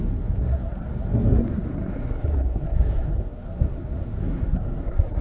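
Honda NC700X parallel-twin engine running at low road speed, heard through a helmet-mounted intercom microphone along with some wind noise.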